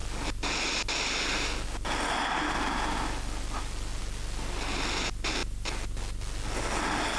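A woman breathing slowly, with about three soft breaths over a steady low hum.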